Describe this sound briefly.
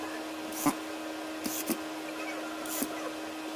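Sharp clicks and taps, about a dozen scattered irregularly, as a camcorder's plastic housing and circuit board are handled and screwed back together. A steady hum runs underneath.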